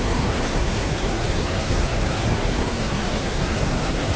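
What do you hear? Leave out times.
Steady, even pink-noise hiss with no breaks or changes: the masking noise of a subliminal affirmation recording.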